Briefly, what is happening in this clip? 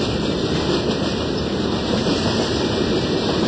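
HO scale model freight train rolling past close by: the steady rumble of its cars' wheels running on the track.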